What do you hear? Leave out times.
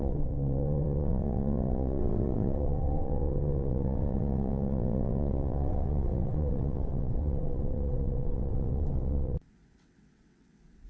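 Volkswagen Touran's 1.8 TSI turbocharged four-cylinder petrol engine, heard from inside the cabin on a full-throttle acceleration run.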